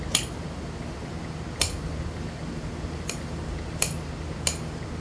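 Large tailor's shears snipping through suit fabric: six sharp, irregularly spaced snips as the front edge of the jacket is trimmed.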